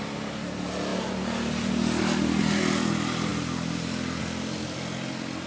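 A motor vehicle passing by: a steady engine hum that grows louder to a peak about halfway through, then fades away.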